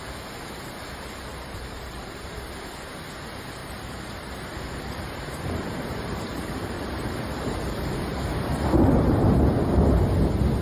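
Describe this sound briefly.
Thunderstorm.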